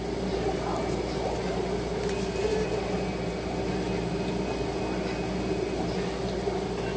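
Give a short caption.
Steady low machine hum.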